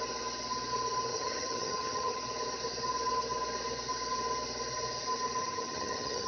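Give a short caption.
Bowl-lift stand mixer running steadily, its flat beater turning through thick creamed pound-cake batter: an even motor hum with a steady whine.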